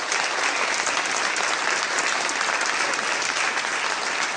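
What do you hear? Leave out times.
Audience applauding.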